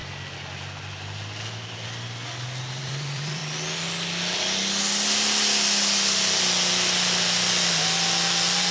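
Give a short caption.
International Harvester hot farm pulling tractor's 466-cubic-inch turbocharged diesel, loud under full load as it pulls the sled.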